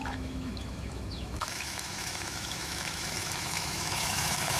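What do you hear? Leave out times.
Onions going into hot oil in a pan and frying with a sizzle.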